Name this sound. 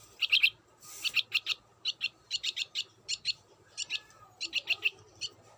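myna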